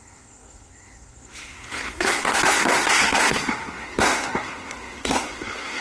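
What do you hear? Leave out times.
A ring of small red firecrackers going off one after another in a rapid, irregular string of sharp bangs.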